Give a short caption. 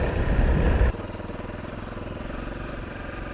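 Single-cylinder Honda CRF motorcycle engine running under way with wind noise.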